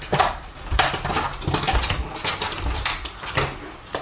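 A cat squeezing through a pet door flap: a run of irregular knocks and clatters as the flap and the cat's body bang against the plastic frame.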